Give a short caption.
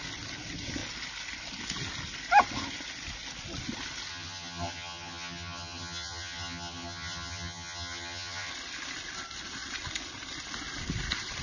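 A thin stream of spring water falling onto stones, a steady splashing trickle.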